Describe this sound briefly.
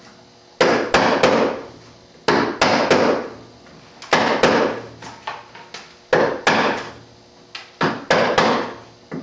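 Mallet striking a chisel to chop out the waste of a half-blind dovetail socket down to the scribe line. The blows come in quick groups of two to four sharp knocks.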